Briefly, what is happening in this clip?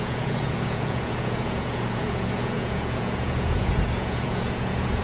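A steady low hum with background rumble, with faint short chirps of house sparrows at the feeder now and then.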